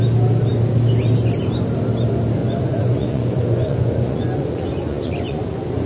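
Outdoor ambience: a steady low hum with a small bird chirping over it, about two short chirps a second, and a faint steady high-pitched whine.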